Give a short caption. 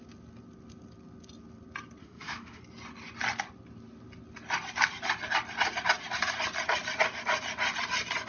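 Metal tongs scraping and stirring in a frying pan: a few clicks.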